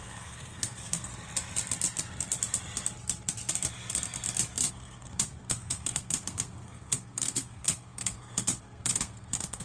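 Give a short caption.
Two Beyblade Burst spinning tops launched into a plastic stadium.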